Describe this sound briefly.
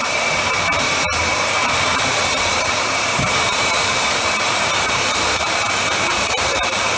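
Dyson DC39 cylinder vacuum cleaner running steadily with a high whine as its floor head is pushed over a rug. Its blocked rubber section has just been cleared and it has full suction.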